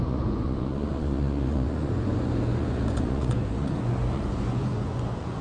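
City street traffic: a steady low rumble of cars running along the street, with two faint clicks about three seconds in.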